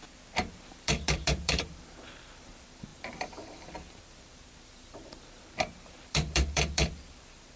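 Channel-lock pliers clicking on the adjusting bolt of a water pressure regulator as the bolt is turned out to lower the water pressure. Two runs of about four quick sharp clicks, about five seconds apart, each after a single click.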